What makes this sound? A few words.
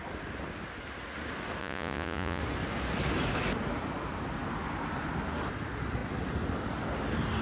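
road traffic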